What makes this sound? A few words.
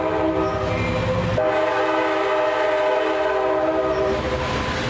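train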